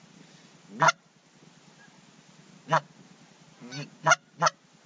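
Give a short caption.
Canada geese honking: many short, sharp single honks and clucks.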